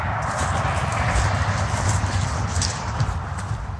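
John Deere 140 garden tractor's single-cylinder engine running at idle with a fast, even low pulse.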